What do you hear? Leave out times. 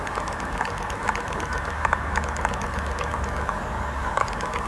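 A hand rubbing and scratching a Rottweiler's fur and ear flap close to the microphone.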